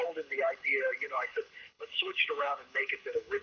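Speech only: a man talking in a continuous stretch with brief pauses.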